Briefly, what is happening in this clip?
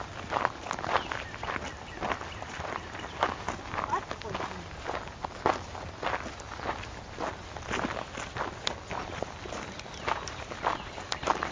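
Footsteps of hikers walking over rock and dry ground on a trail, short steps landing at a steady walking pace.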